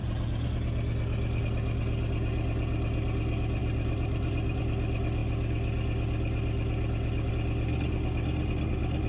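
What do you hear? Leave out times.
1958 Dodge Coronet Lancer's V8 running steadily but not firing on all cylinders; the owner has found two outer cylinders, numbers 2 and 8, not firing.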